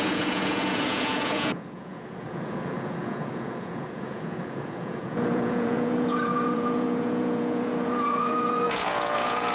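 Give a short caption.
Large circular saw running through a heavy timber beam.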